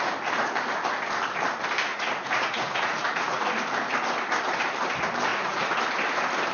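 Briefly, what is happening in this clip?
Audience applauding.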